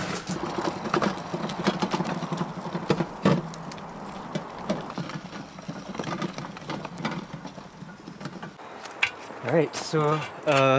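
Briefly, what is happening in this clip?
Loaded wheelbarrow pushed over gravel.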